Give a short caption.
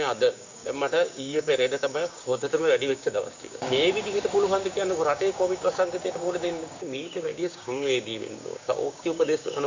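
Crickets chirping in a steady high-pitched drone under a man talking.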